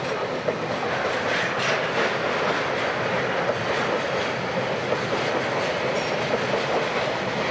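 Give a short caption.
A freight train of tank wagons and tank-container flatcars rolling past at close range.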